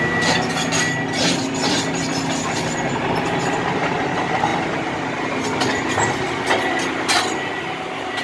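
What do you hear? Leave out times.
Heavy machinery being loaded: an engine running steadily under repeated sharp metal clanks and clicks.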